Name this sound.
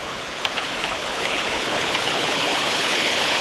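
wind in leaves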